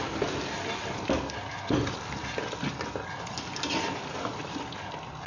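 A spatula stirring thick potato and eggplant curry in an aluminium pressure cooker, knocking against the pot a few times, loudest near the end, over a faint sizzle.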